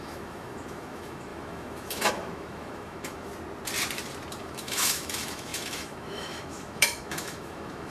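Kitchenware being handled and set down: a few brief clinks and knocks over a quiet background, the sharpest about six and a half seconds in.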